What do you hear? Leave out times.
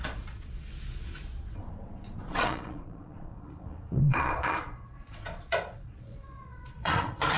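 Dishes and cutlery being handled and put away.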